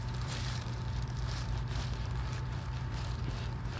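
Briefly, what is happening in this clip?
Soft, scattered rustling and crinkling as a cat wrestles a person's hand, fur and skin rubbing together, over a steady low hum.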